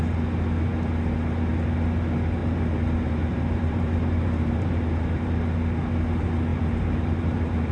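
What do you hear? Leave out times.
Steady cabin drone of a Boeing 737-800 airliner in flight, heard inside the cabin: the hum of its CFM56-7B turbofan engines mixed with the rush of airflow, with a strong low hum and a steady tone a little above it.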